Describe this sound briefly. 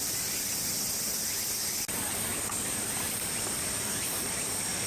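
Insects singing in a steady, shrill chorus at two high pitches, with a few faint sharp clicks.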